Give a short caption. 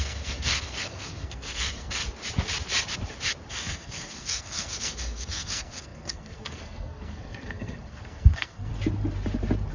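A stiff natural-fibre broom sweeping a concrete patio.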